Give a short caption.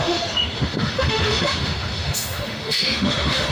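Covered hopper cars of a freight grain train rolling past, steel wheels rumbling on the rails.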